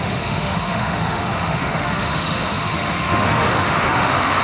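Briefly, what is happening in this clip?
Boeing 737-800's CFM56-7B jet engines running at low taxi thrust as the airliner rolls slowly along the runway.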